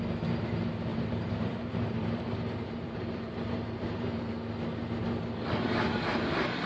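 New Holland combine harvester running under load, a steady engine and machinery drone heard inside the cab. About five seconds in it changes abruptly to a louder rush with a fast rhythmic clatter of the engine and threshing machinery heard outside the machine.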